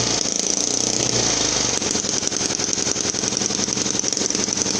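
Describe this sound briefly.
Miniature 12 cc four-cylinder OHV gasoline engine, a Holt 75 replica, running steadily while firing on only one of its four cylinders.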